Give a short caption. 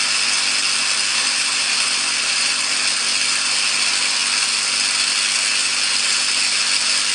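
Electric arc discharge from an electrode in salted water, sizzling as a steady, harsh hiss that stays at one level throughout.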